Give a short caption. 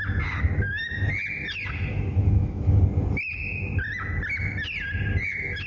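Cockatiel whistling and chirping in repeated runs of rising and falling notes, with short pauses between them, over a steady low rumble.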